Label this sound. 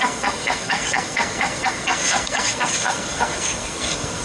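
bird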